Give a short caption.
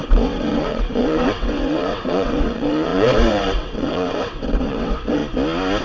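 Dirt bike engine revving up and down as it is ridden over a rough, twisting trail.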